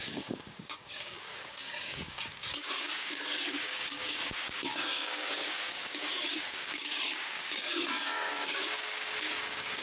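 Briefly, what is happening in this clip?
Chopped tomatoes, onions and chillies sizzling in hot oil in a large iron kadai, with a steady hiss.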